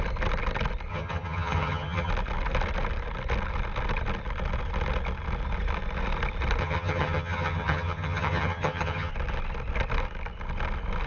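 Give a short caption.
RC car driving on rough ground, heard close up.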